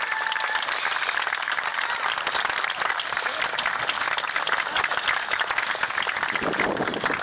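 Audience applauding: a dense, steady patter of many hands clapping. A short steady high tone sounds in the first second, and a voice comes in near the end.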